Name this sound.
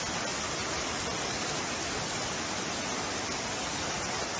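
floodwater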